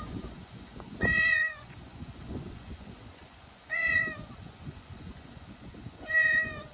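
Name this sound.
cat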